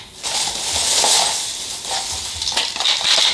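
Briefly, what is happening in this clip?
Crinkling plastic packaging and a few light knocks and clicks as blister-packed items are handled and set down on a table.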